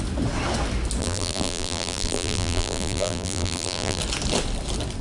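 Trading-card packaging crinkling and crackling in irregular bursts as it is handled, starting about a second in.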